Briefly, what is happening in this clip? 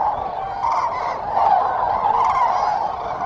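A large flock of common cranes calling all at once: a dense, continuous chorus of overlapping trumpeting calls.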